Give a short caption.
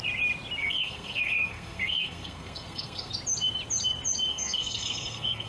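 Backyard songbirds chirping: many short, quick chirps repeated through most of it.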